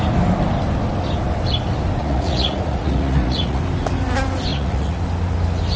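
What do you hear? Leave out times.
Outdoor garden ambience.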